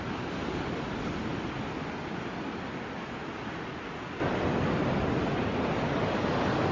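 Ocean surf breaking on a sandy beach, mixed with wind on the microphone: a steady rushing noise that jumps louder about four seconds in.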